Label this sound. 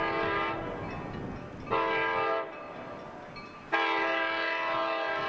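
train horn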